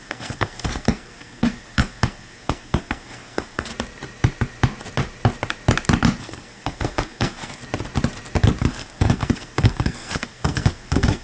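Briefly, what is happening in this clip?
Fingertips tapping quickly and unevenly on the lid of an Adidas cardboard shoebox, a dense run of dull knocks.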